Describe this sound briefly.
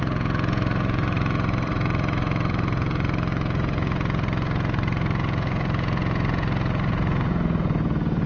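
Kubota ZT120 walk-behind tractor's single-cylinder diesel engine running hard as it drags a loaded trailer through deep mud, its engine speed rising and falling. The engine sound changes abruptly a few times.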